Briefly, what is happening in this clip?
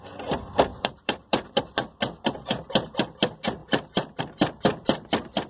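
Roof slate being chopped to an angled valley cut on a slater's iron stake.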